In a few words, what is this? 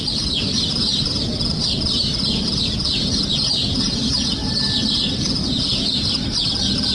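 rooster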